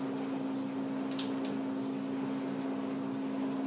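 A steady low machine hum, like a fan or air-conditioning unit, with a few faint short clicks in the first couple of seconds.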